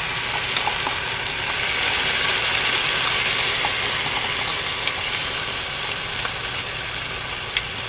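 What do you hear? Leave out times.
Cheese-ball batter sizzling, really loud, on the hot nonstick plate of a Dash mini griddle.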